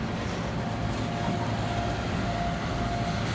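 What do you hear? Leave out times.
Freight train's string of boxcars rolling past at close range: a steady rumble of steel wheels on rail, with a faint steady ringing tone over it.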